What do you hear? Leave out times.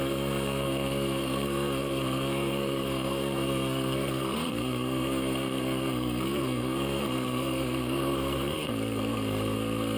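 Sport quad's single-cylinder four-stroke engine, heard from on board, working hard across and up sand dunes. The revs rise and fall continuously and drop sharply several times as the throttle is lifted or a gear is changed.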